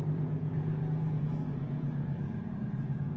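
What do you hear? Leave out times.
A steady engine-like drone with a strong low hum and overtones.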